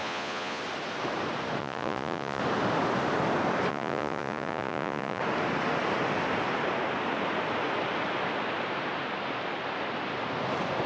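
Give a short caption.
Ocean surf breaking and washing up a sandy beach.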